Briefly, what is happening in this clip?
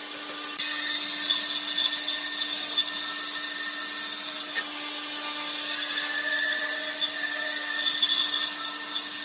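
Bandsaw running and cutting through a thick tree-stump slab: a steady motor hum under the noise of the blade in the wood.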